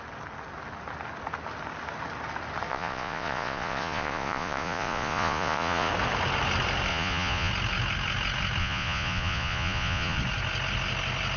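Ute engine running and tyres rolling on a dirt road while towing a boat trailer, with a few sharp ticks like gravel. The engine hum grows louder about five and a half seconds in.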